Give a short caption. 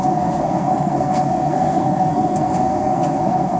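Steady cabin noise of a jet airliner in cruise: the even drone of the engines and airflow, with a steady hum on top and no change in level.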